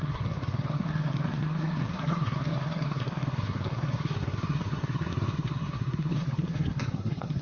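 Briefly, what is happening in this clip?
Small motorcycle engine running steadily at low speed while towing a hand-steered hoe through field soil.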